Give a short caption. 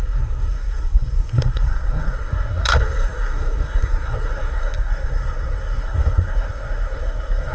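Underwater sound picked up by a submerged camera: a steady low rumble with a faint hum on top, broken by about five sharp clicks.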